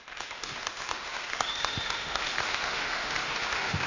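Audience applauding, starting suddenly and building within the first half second to a steady level, with a brief high whistle over it about one and a half seconds in.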